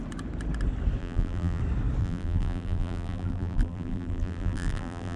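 Wind buffeting the microphone over water lapping against a boat's hull, with a few short clicks and two brief higher-pitched sounds, one near the start and one near the end.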